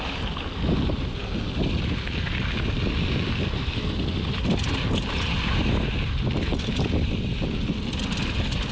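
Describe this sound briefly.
Wind buffeting a GoPro's microphone as a Giant Talon mountain bike rolls along dry dirt singletrack, with tyre noise and scattered sharp knocks and rattles from the bike over bumps.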